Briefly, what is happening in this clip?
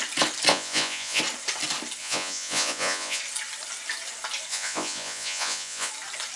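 Knife chopping grated beetroot on a wooden cutting board in runs of quick strokes with short pauses, over pork fat sizzling and spitting in a frying pan.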